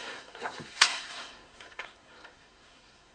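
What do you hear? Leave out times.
A book and papers handled on a wooden desk: a workbook set down and opened out, with several sharp knocks, clicks and page rustles.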